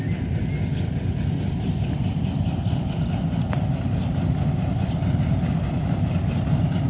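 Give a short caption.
Vintage Uerdingen diesel railbus standing at the platform with its underfloor diesel engine idling steadily, the hum growing gradually louder.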